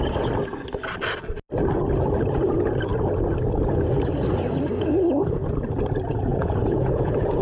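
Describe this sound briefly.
A diver breathing underwater through a regulator.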